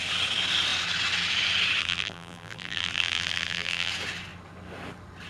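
Three bursts of hissing noise, the first about two and a half seconds long and the other two shorter, over a faint steady hum.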